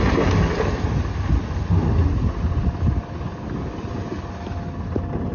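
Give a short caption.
Sonalika 42 DI RX tractor engine running steadily while its hydraulics tip the loaded trolley, with a steady whine as the body lifts.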